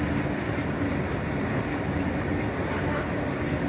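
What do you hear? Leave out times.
Steel wheels of a long freight train of open wagons rolling past on the rails close by: a steady rumble and rattle with a low hum running through it.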